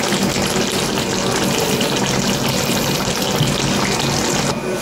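Mutton curry simmering in a cast-iron kadai: a faint, steady bubbling and crackling of the thick gravy, with many small pops. It cuts off near the end.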